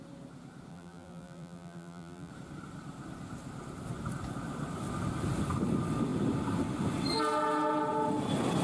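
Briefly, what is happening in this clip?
Passenger train hauled by a KAI diesel-electric locomotive approaching at speed, growing louder.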